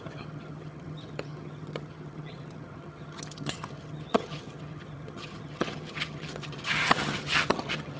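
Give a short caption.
Soft tennis point: sharp pops of rackets striking the soft rubber ball and the ball hitting the court.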